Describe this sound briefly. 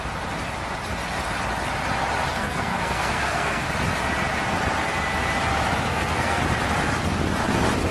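Ural-5920 tracked snow-and-swamp vehicle driving over snow: its diesel engine running and its tracks moving, growing steadily louder as it comes closer.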